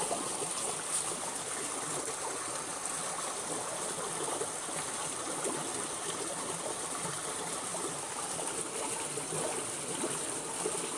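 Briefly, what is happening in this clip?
Small rocky stream flowing and trickling steadily over stones.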